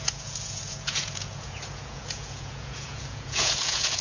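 Dry cauliflower seed stalks rustling as they are snipped and handled, with a few light clicks and a louder rustle near the end, over a steady low background hum.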